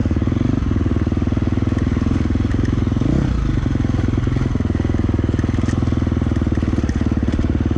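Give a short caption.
Dirt bike engine running steadily as the bike rides along a rough trail, heard close up from the bike's own camera.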